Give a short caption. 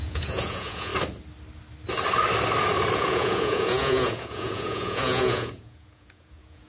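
Cordless drill spinning a hole saw into the trailer's sheet-metal wall, a motor whine with the grind of the saw teeth. It runs in three spells.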